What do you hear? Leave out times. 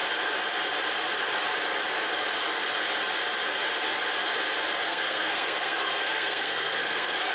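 MAP gas hand torch burning steadily with an even, rushing hiss as its flame is fired into a metal tube to heat an O1 tool-steel blade for hardening.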